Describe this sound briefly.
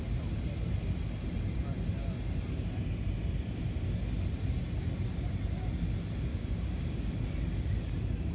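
Steady cabin noise inside an Airbus A319 airliner descending on approach: an even, low rush of airflow and engine noise with no changes.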